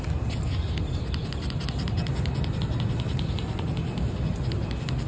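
Shih Tzu puppy on concrete tiles: a fast run of light ticks and patter over a low steady rumble.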